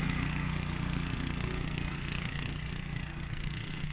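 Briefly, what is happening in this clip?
Small engine of a motorized towing sled (motosobaka) running steadily.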